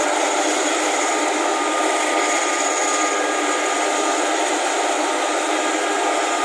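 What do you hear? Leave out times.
Large military helicopter's turbine engines running while it sits on the ground before takeoff: a steady, unbroken whine over a dense rushing noise.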